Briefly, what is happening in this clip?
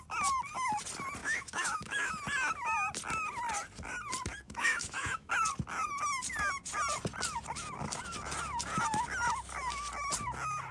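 Toy poodle puppies whining and whimpering in a near-continuous run of short, high, wavering cries, wanting to get out of their cardboard box, with scattered light clicks.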